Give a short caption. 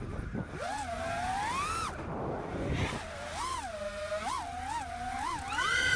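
4-inch FPV freestyle quadcopter's brushless motors whining, the pitch swooping up and down with the throttle.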